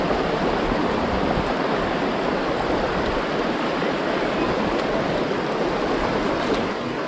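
Fast, shallow river water rushing steadily over a rocky bed, close to the microphone.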